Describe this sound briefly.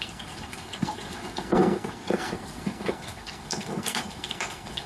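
Pine martens feeding from plates: scattered small clicks and crunches of nuts being eaten and of claws and plates on the sill and table.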